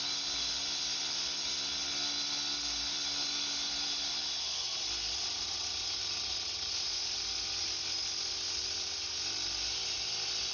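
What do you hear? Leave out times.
Makita EK6100 power cutter, a 61 cc two-stroke engine spinning a 12-inch disc, cutting into a concrete pipe: a loud, steady high-pitched grinding whine over the engine note.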